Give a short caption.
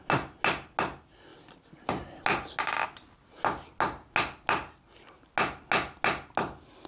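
Blacksmith's hand hammer striking red-hot iron on an anvil, in quick runs of several blows with short pauses between, forging out the split ends of a key's bow.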